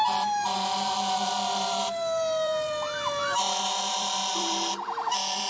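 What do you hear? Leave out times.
Several fire engine sirens sounding at once as the trucks drive past. One wails and slowly falls in pitch while others yelp quickly.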